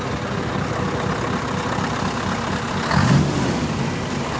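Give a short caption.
Scania V8 diesel lorry engine running through open exhaust pipes with no silencers: a steady idle.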